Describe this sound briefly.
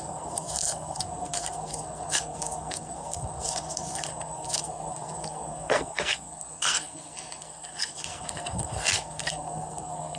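Hands handling small decorations and a plastic tray of clay over a glass bowl of slime: scattered light taps and clicks, with short stretches of scraping.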